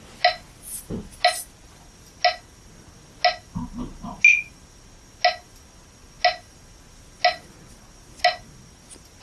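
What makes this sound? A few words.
metronome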